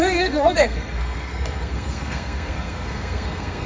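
Steady low rumble of road traffic on a busy street, with a woman's voice briefly at the start.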